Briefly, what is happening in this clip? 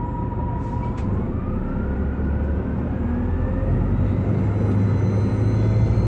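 The Detroit Diesel Series 50G natural-gas engine of a 2004 Orion VII CNG transit bus, running steadily with a constant whine over its rumble.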